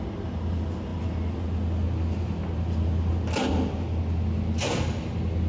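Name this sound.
train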